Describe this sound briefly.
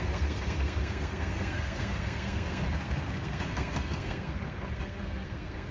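Freight train cars rolling past on the track: a steady rumble of steel wheels on the rails.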